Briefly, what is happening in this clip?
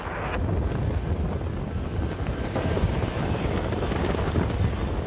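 Vehicles driving on beach sand: a steady low rumble.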